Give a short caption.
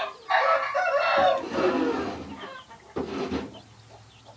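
Adult chicken calling loudly.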